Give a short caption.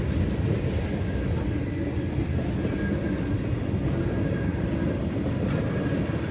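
CSX freight train's cars, mostly tank cars, rolling past close by: a steady rumble with wheels clacking over the rail joints and a faint thin squeal at times.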